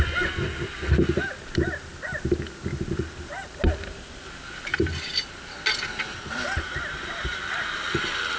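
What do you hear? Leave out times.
Dirt bike engine running at low revs, heard muffled through the camera housing, with irregular thumps and knocks as the bike rolls over the rough dirt track.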